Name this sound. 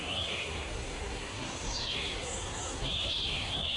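bird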